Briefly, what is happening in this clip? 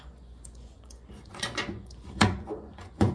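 A hand working at the plastic lower front panel of a washing machine, setting the panel's retaining screw in place. Short scrapes and clicks of plastic come first.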